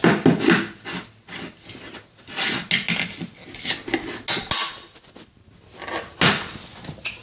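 Irregular clinks and knocks of dishes and cutlery being handled, with a few short scrapes and one sharp clink about four and a half seconds in.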